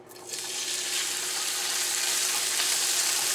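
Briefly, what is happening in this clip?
Sliced mushrooms sizzling in hot cooking oil in a nonstick frying pan.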